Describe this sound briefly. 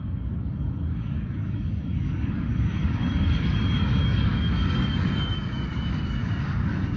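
Cessna Citation X's twin Rolls-Royce AE 3007 turbofan jet engines at takeoff power as the jet accelerates down the runway past.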